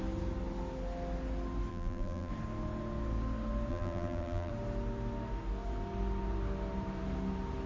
Oude Kerk, Zoetermeer
church organ, traffic
Zoetermeer, The Netherlands, 13 October 2010